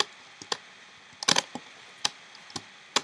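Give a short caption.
Sharp plastic clicks and snaps from rubber loom bands and a hook against the pegs of a Rainbow Loom.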